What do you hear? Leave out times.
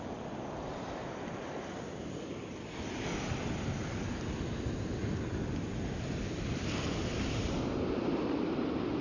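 Surf breaking and washing up a sand beach, its level swelling and ebbing, with wind buffeting the microphone.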